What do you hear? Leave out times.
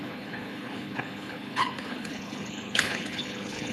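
Electric gear motor of a bench-top cable stripping machine running with a steady hum.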